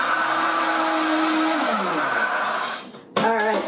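Vitamix high-speed blender running steadily while blending a thick avocado crema. The motor is switched off about two seconds in and its pitch falls as it winds down to a stop.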